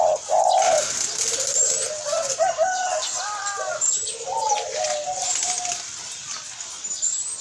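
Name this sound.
dove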